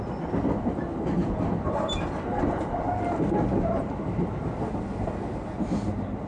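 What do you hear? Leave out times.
Inside a Japanese electric commuter train running between stations: steady rumble of wheels on rail and running gear, with scattered clacks and rattles over the track.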